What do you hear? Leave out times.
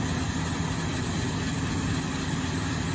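Excavator engine and hydraulics running steadily while an excavator-mounted disc saw blade spins in a wet cut through rock. The hum and grinding noise are even and unchanging.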